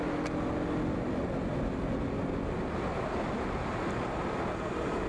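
Heavy wind rush over the microphone of a moving KTM RC 200 motorcycle. Under it, the bike's single-cylinder engine runs at a steady pitch for the first couple of seconds, then is drowned out by the wind.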